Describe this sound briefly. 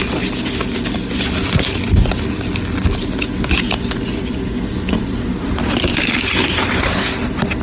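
Paper and cardboard packaging handled close to the microphone: crinkling and rustling with irregular sharp taps and clicks as cards and boxes are picked up and set down.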